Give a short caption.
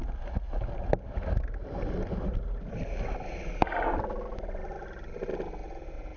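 Water sloshing and gurgling heard through a camera held just under the surface, over a steady low rumble.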